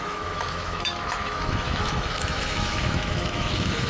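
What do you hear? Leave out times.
Pesto-coated zucchini slices sizzling steadily in olive oil in a frying pan.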